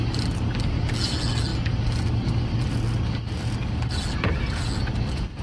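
Spinning fishing reel being cranked to bring in a hooked fish: a run of small mechanical clicks and ticks from the reel, over a steady low hum.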